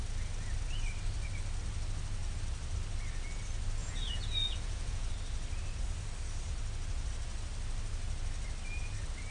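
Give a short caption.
Night-time garden ambience: a steady low rumble with a few short, faint high chirps scattered through it.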